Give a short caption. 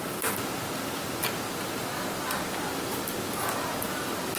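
Irregular faint clicks and snaps as a pry tool works along the seam of an Acer Switch Alpha 12 tablet's case, prying its edge open.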